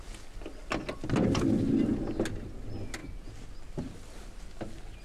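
An old car's door being opened: a few latch clicks, then one loud clunk as the door comes open, followed by lighter knocks as someone climbs in.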